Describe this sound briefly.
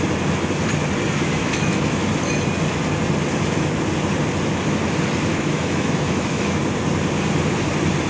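A ship's engine running steadily underway, a low even drone, with a rush of wind and sea water over it.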